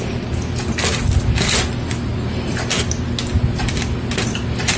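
Metal spoon stirring mashed potatoes, corn and gravy in a paper food tray: faint, irregular light clicks and scrapes of the spoon against the tray, a few a second, over a steady low hum.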